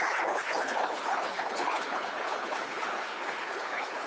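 Audience applauding, loudest at the start and easing off slowly.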